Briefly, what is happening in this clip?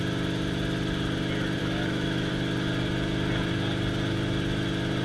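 Light helicopter in flight, heard from inside the cockpit: engine and main rotor running steadily, a constant drone with several fixed tones and no change in pitch.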